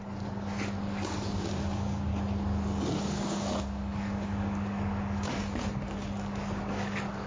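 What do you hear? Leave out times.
Box cutter slitting and scraping through packing tape on a polystyrene foam shipping box, with irregular scrapes, creaks and clicks as the tape and foam are cut. A steady low hum runs underneath.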